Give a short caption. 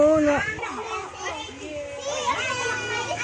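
Children's voices chattering and calling out over one another, high-pitched and overlapping.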